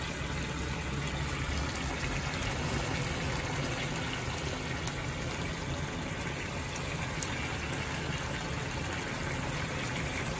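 Beef liver and vegetables sizzling in a frying pan on the stove: a steady hiss with a few faint pops, cutting off suddenly at the very end.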